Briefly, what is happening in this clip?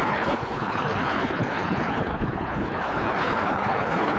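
Airbus A321 jet engines during the landing rollout: a loud, steady rushing roar that holds at much the same level throughout.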